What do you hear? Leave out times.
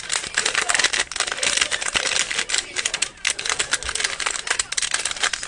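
Rubik's cube being turned quickly by hand: a busy, irregular stream of plastic clicks and clacks as the layers snap round.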